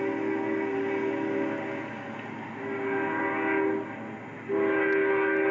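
Nathan K5HL five-chime air horn on a Union Pacific GE diesel locomotive sounding for a grade crossing: a blast that ends about one and a half seconds in, a shorter blast, then a louder long blast starting near four and a half seconds in.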